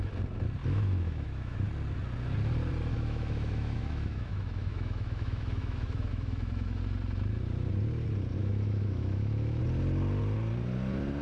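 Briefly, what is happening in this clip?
BMW R1200RT motorcycle's boxer-twin engine running under way.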